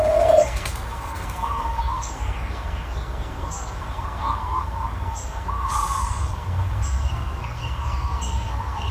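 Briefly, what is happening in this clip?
Birds calling: groups of short, low, hooting notes repeat through the first two-thirds, over steady chirping and brief high tweets.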